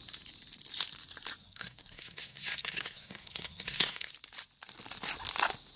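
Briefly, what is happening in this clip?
Foil wrapper of a trading-card pack crinkling and tearing as it is opened by hand, with dense irregular crackles throughout.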